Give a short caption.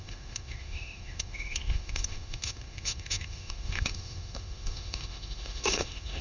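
Small birds chirping and trilling by the water, over faint clicks of tackle being handled.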